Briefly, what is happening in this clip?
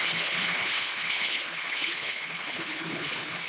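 A power tool running, its sound rising and dropping several times under changing load.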